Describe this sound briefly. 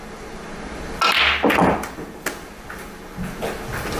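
Snooker balls clicking.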